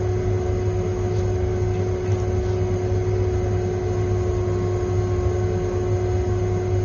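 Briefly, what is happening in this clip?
Electric potter's wheel motor running at a steady speed: a constant low hum with a steady higher whine over it, unchanging throughout.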